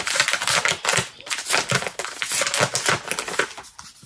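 Paper crinkling and rustling with small tearing crackles as a wrapped item is unwrapped by hand, a rapid run of crackles that quietens near the end.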